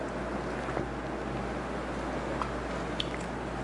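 A man taking a drink, with faint sips, swallows and small mouth clicks over a steady low hum and hiss.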